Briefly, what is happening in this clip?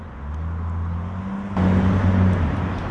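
Outdoor traffic noise.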